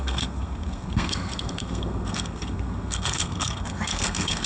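Small plastic Transformers figure being handled: scattered light clicks and rattles of its plastic parts and joints as its arm and gun are moved. There is one sharper click about three and a half seconds in and a quick run of clicks near the end.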